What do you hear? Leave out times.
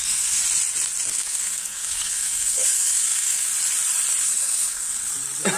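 Marinated chicken pieces sizzling steadily in oil on a flat metal pan over a wood fire, with tongs moving them around.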